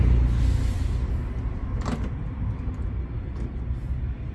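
Plastic clicks as a replacement oscillation gearbox is handled and fitted onto the back of a stand fan's motor, one sharp click about two seconds in, over a steady low background rumble.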